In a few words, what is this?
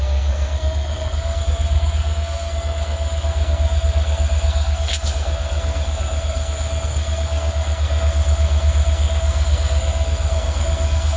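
diesel locomotive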